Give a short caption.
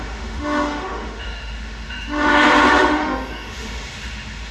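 CSX ES44AH locomotive's Nathan K5HL five-chime horn sounding the grade-crossing signal: long, long, short, long. A steady low rumble from the approaching locomotive runs underneath.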